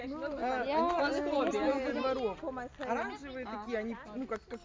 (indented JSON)
{
  "title": "Heessener Wald, Hamm, Germany - forest inter cultural",
  "date": "2022-07-19 15:35:00",
  "description": "Audio documentation of an excursion to the forest with Ukrainian women and children",
  "latitude": "51.71",
  "longitude": "7.84",
  "altitude": "82",
  "timezone": "Europe/Berlin"
}